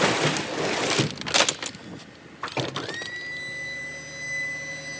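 Rustling and a couple of knocks, then a steady high-pitched electric motor whine for about three seconds that dips slightly in pitch as it stops.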